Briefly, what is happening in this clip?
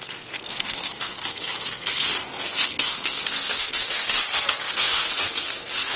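Dry fallen leaves crunching and crackling loudly as a dog rolls and thrashes about in them. The sound comes in long spells with short lulls, ending in a short last burst.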